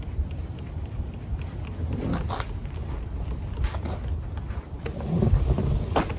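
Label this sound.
pump sprayer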